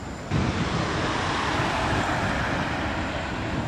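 Outdoor street noise with road traffic, a steady rush that jumps louder about half a second in and swells through the middle.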